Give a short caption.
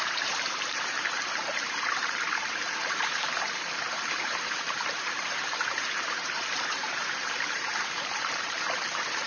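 Stream water flowing steadily.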